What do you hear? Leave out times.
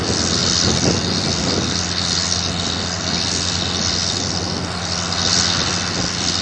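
Dewulf Mega R3000 self-propelled potato harvester at work: its diesel engine runs at a steady, even drone.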